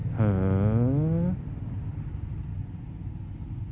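A man's drawn-out 'heee' of interest, its pitch dipping and then rising, lasting about a second. After it comes a steady low rumble of outdoor background noise.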